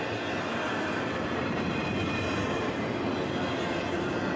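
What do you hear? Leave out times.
Double-stack intermodal well cars rolling past at close range: a steady rumble and clatter of steel wheels on the rail, with a thin high squeal from the wheels over the top.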